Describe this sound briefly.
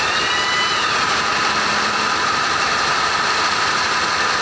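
Ship's engine-room machinery.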